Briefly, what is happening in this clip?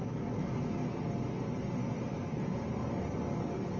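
A waterfall's rushing water, a steady even rush of noise, played from a video through a wall screen's speakers.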